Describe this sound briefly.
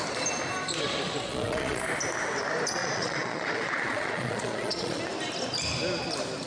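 Table tennis rally: the celluloid ball clicking off bats and table in quick, irregular strikes, with short high squeaks mixed in, over a murmur of voices in the hall.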